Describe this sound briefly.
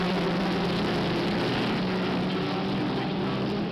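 A pack of F2 stock cars racing round a shale oval, their engines running loud and continuous. Several engine notes rise and fall as the cars accelerate down the straights and lift for the bends.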